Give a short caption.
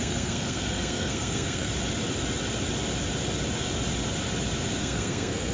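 Caterpillar XQ1475 generator set running steadily during a load test.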